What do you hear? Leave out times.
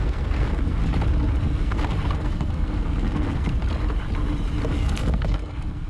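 Wind buffeting an action camera's microphone and the tyres of a Trek Remedy full-suspension mountain bike rumbling over a dirt singletrack on a fast descent, as a steady loud rush.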